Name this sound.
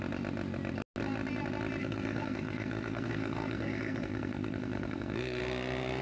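motorcycle engine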